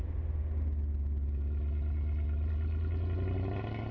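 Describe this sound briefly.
BMW E39 M5's 4.9-litre V8 through a Dinan exhaust, heard at the tailpipe while driving.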